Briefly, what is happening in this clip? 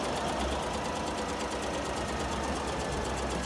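Restored GM 300 kW ship service diesel generator being started: a loud hissing rush as it is turned over.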